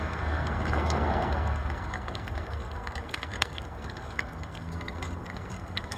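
Outdoor hiss with a broad rushing swell that peaks about half a second in and dies away by about two and a half seconds in. After that come light, irregular, crunchy clicks of footsteps on pavement as someone walks.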